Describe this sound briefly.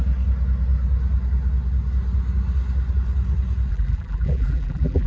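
Engine idling, a steady low rumble.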